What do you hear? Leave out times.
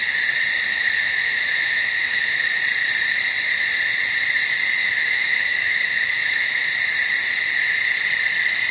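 Steady night-time animal chorus: a shrill, high, unbroken ringing that holds the same pitch and level throughout.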